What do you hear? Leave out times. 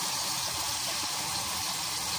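Ginger-garlic and spice masala with a little water sizzling and bubbling in a pot, a steady even hiss.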